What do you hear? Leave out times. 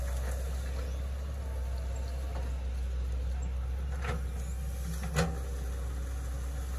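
Hitachi Zaxis 110 excavator's diesel engine running steadily under digging load, a constant low drone. A few sharp knocks and clanks from the bucket and boom are scattered through it.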